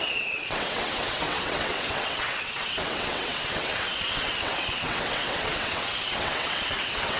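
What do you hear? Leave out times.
Fireworks going off in a dense, continuous barrage of bangs and crackling, very loud, starting suddenly and running without a break. A wavering high whistle runs through much of it.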